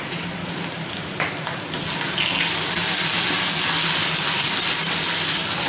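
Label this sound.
frying food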